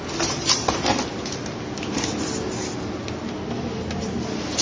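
A few faint handling clicks and scrapes, a cluster about half a second to a second in and one more near the end, over quiet room tone.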